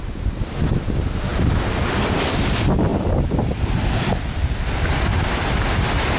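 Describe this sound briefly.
Lake Michigan surf breaking and washing onto a sandy beach, a continuous rushing with swells rising and falling. Strong wind gusts buffet the microphone, adding a fluctuating low rumble.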